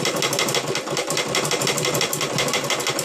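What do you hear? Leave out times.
Salika domestic sewing machine stitching a narrow folded hem in red fabric.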